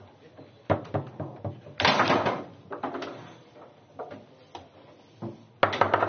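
Table football in play: sharp clacks of the ball being struck by the plastic figures and of the rods banging. There is one hit about half a second in, a louder flurry of hits around one and a half seconds in and another near the end.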